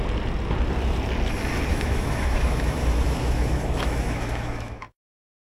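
Wind buffeting and road rumble picked up by a DJI Action 3 action camera's built-in microphone while riding a bicycle, a steady noise with a heavy low rumble. It cuts off suddenly about five seconds in, leaving silence.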